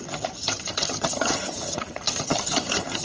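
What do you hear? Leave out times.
Paper pages of a LEGO instruction booklet being leafed through: a run of faint, short rustles and page flicks.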